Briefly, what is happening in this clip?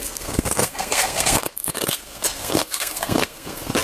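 Crushed ice being bitten and chewed.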